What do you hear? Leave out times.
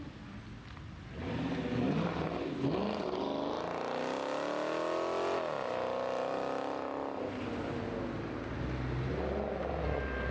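Modified cars pulling away one after another, their engines revving up as they accelerate.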